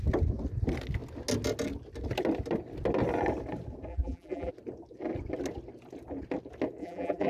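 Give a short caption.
Irregular knocks, taps and rustling of hands working a hooked corvina and tackle against the side and floor of an aluminium fishing boat.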